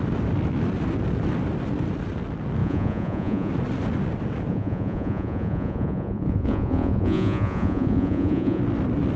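Honda CRF450R's single-cylinder four-stroke engine under load on a motocross track, its pitch rising and falling as the throttle is worked. About five and a half seconds in it eases off briefly, then revs hard again.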